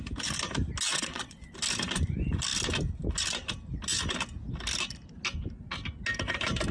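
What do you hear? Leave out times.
A wrench tightening the bolts of an antenna mast clamp: a long run of quick, irregular metallic clicks.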